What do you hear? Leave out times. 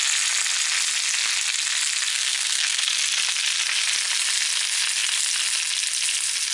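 Food frying in a hot pan: a steady, continuous sizzle.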